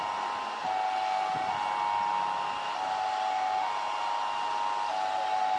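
Boeing 737 airliner's twin jet engines running steadily with an even rushing whine, together with a two-tone warning signal that alternates between a higher and a lower pitch about once a second.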